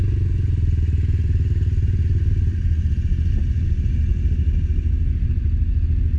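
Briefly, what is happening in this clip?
Motorcycle engine running at low speed among other motorcycles, its note shifting a little as the throttle changes, over a loud steady low rumble.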